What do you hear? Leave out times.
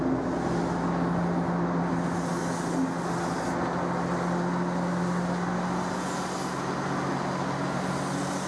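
Diesel shunting locomotive's engine running steadily under load as it moves coupled steam locomotives through the yard.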